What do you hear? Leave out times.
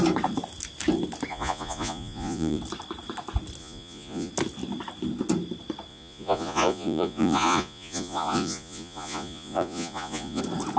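Chickens, ducks and geese in a coop calling softly.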